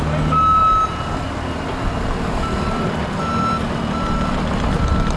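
Reversing alarm on a Case compact track loader, one high beep repeating a little under a second apart, over the low running of its diesel engine.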